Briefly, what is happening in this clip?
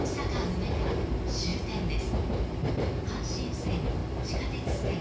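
Hankyu Kobe Line electric commuter train heard from inside the car while running: a steady rumble of wheels on the rails.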